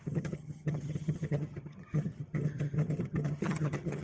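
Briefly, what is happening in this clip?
Scraping and rubbing on the plastic washing-machine tub around the drain opening, by hand and with a hacksaw blade, cleaning old residue off the seat where the drain buffer fits.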